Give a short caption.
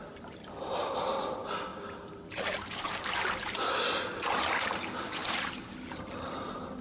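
A man's quiet, shaky gasps and heavy breaths, coming in short bunches with pauses between.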